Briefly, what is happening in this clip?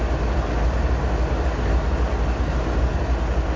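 CN diesel locomotive running close by with a steady low rumble.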